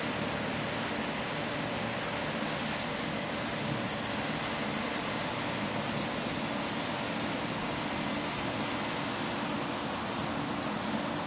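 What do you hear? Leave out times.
New Holland CR1090 combine harvester working under load while harvesting: its engine and threshing machinery make a steady rush of noise with a constant whine running through it.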